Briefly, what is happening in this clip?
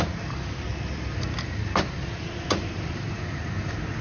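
Meat cleaver chopping through bone-in roast duck on a round wooden chopping block: sharp chops, some single and some in quick runs of four or five strokes. A steady low rumble runs underneath.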